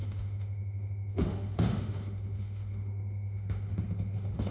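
A knife slitting the packing tape on a cardboard box, with two sharp knocks about one and a half seconds in, the second one the loudest, and scraping cuts through tape and cardboard near the end. A steady low hum runs underneath.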